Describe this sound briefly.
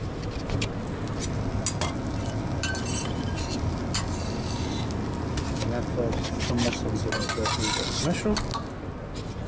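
Metal serving tongs and spoons clinking and scraping against steel buffet pans as food is dished onto a plate, in scattered clicks and clatter over a steady low kitchen hum.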